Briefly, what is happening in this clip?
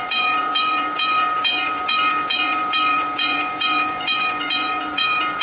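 Level crossing warning bells ringing in rapid, evenly repeated strikes, each ringing on at fixed pitches. They warn that a train is coming while the barriers are down.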